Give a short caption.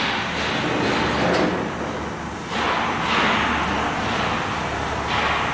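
Footsteps and knocks on the steel floor and grating of a dredger's engine room, many short thuds over a steady mechanical hum.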